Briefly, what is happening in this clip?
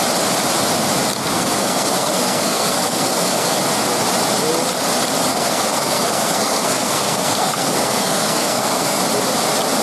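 Steady heavy rain falling on wet paving stones: a loud, even hiss with no letup.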